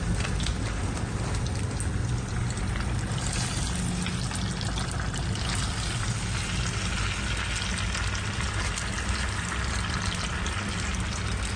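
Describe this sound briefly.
Marinated malai tikka chicken leg pieces sizzling and crackling in hot oil in a nonstick frying pan, with a low steady hum underneath.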